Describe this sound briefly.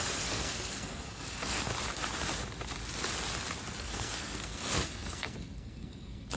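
Plastic trash bags rustling and crinkling as gloved hands dig through them, with low rumbling and scattered clicks from handling.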